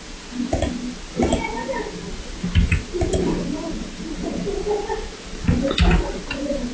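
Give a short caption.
Computer keyboard and mouse: a few scattered single clicks.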